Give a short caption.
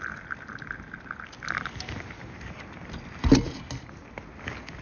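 Hot water poured from a camp-stove pot into a metal mug of conifer needles to brew a needle tea.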